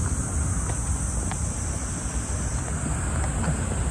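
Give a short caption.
Steady high-pitched chorus of insects, with a low rumble underneath and a few faint clicks.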